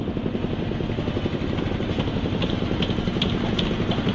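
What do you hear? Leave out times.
Small stationary engine running steadily with a rapid chugging beat, growing gradually louder.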